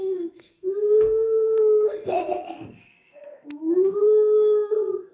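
A child's voice making long, wordless howling calls, each drawn out for about a second, rising and then falling in pitch, several in a row.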